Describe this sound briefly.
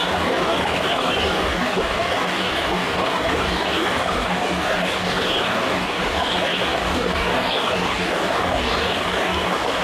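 Steady rush of running water, with faint short high chirps scattered through it.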